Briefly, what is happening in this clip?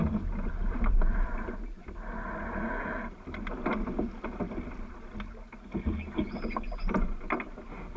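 Hunter Impala racing yacht under way: water rushing and slapping along the hull.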